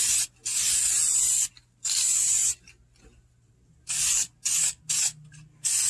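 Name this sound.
spray can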